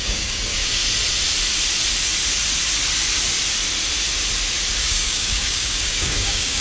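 Small steam locomotive venting steam with a loud, steady hiss that grows louder about half a second in, over a low rumble.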